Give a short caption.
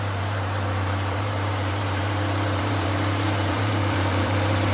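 Allis-Chalmers Two-Ten tractor's six-cylinder diesel engine running steadily under load as it pulls a moldboard plow.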